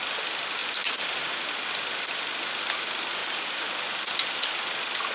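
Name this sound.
pliers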